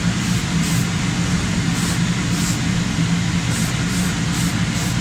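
Electric blower fan of an inflatable bounce house running continuously, a steady hum of moving air with a low drone.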